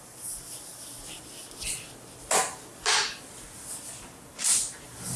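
Short handling knocks and rustles while the home theatre's cables are plugged in: two close together around the middle and two more near the end.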